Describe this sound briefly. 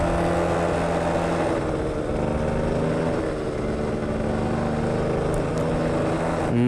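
Motorcycle engine running steadily while riding, its note shifting in pitch a couple of times.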